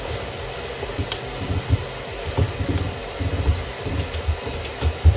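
Soft irregular rubbing and light knocks from paper being slid under a 3D printer's nozzle and its control knob being turned, over a faint steady fan hum.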